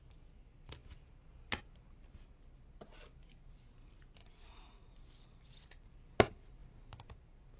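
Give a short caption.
A trading card being handled and slid into a rigid clear plastic card holder: scattered light plastic clicks and a sliding rustle.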